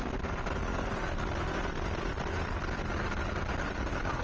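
Scooter being ridden at speed: its small engine running under a steady, loud rumble of wind rush on a helmet-mounted microphone.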